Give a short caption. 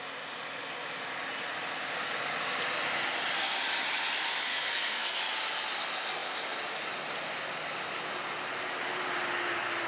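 Ikarus 280 articulated bus driving past while towing a broken-down Jelcz 120M bus.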